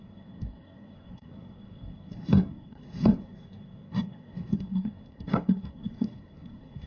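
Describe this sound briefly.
Kitchen knife cutting vegetables on a plastic cutting board.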